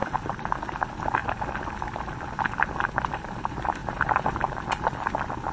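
Water boiling, with a dense, irregular stream of small bubbling pops over a low hiss.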